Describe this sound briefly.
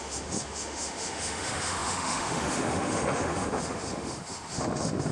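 Street traffic picked up by a smartphone microphone.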